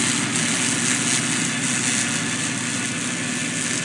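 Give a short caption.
Kubota 1550 compact tractor's three-cylinder diesel engine running steadily, driving a 1.40 m flail mower through the grass. The sound grows steadily fainter as the tractor pulls away.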